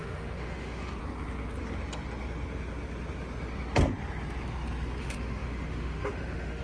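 Steady low rumble of vehicle engines and traffic across a truck-stop lot, with one loud thump about three and a half seconds in.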